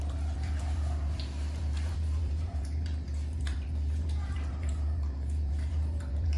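Monkeys eating mango slices: a few faint, scattered ticks and smacks of handling and chewing over a steady low hum.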